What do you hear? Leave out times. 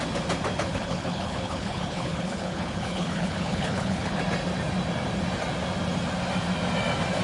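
Steel wheels of a passing freight train's covered hopper cars rolling on the rails: a steady rumble with the clickety-clack of wheels crossing rail joints.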